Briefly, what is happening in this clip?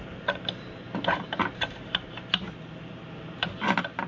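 Hand tools and metal parts of an Audi 01E six-speed transmission clicking and tapping against each other during disassembly: a string of short, irregular clicks, with a steady low hum underneath.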